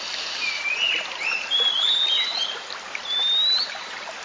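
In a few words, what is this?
magpie-robin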